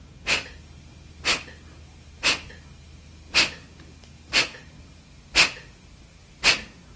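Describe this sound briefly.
Kapalabhati breathing.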